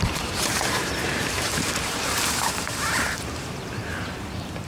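Handling noise of a handheld camera being turned around and pointed into tall grass: a few light clicks and rustles over faint outdoor background noise.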